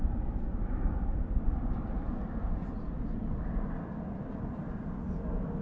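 Distant highway traffic: a steady low rumble of vehicles and tyres, swelling slightly about one and a half seconds in as traffic passes closer, then easing.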